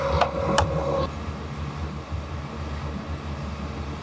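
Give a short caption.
Suzuki outboard engine idling steadily shortly after starting.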